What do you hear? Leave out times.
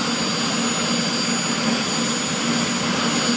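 Aérospatiale SA341G Gazelle helicopter's Turboméca Astazou IIIA turboshaft running steadily on the ground with the rotor turning: a constant rushing roar with a steady high-pitched whine over it.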